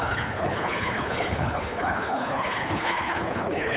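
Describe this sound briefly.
Basketball game sounds in a large gym: a ball bouncing on the hardwood court among shouting voices from players, bench and crowd, with the hall's echo.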